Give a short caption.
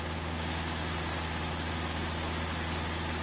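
Haulotte HA12PX boom lift's engine running at raised speed while the boom is worked.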